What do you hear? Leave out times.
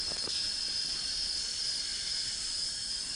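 Steady, high-pitched insect chorus.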